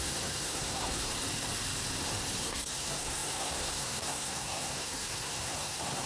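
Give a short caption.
Potato sticks frying in hot oil in a small pan, sizzling with scattered crackles and pops.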